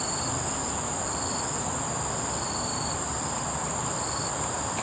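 Insects chirring in a steady high-pitched drone, with shorter, slightly lower trills recurring about every second.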